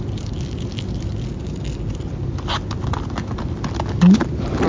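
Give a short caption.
Richardson's ground squirrel nibbling komatsuna leaves: faint, crisp tearing and crunching of the leaf in scattered small clicks.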